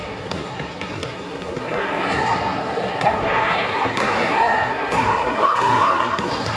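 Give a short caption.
Basketball game sounds in an echoing gymnasium: a basketball bouncing on the hardwood court amid overlapping shouts and chatter from players, coaches and spectators.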